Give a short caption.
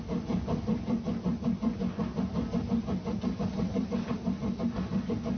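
Narrow-gauge 2-10-2T steam tank locomotive 99 7245 working under steam as it pulls out, its exhaust beating in a fast, steady rhythm, heard close up at the front of the engine.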